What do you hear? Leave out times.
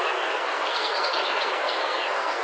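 Steady rushing outdoor background noise, with small birds calling over it now and then.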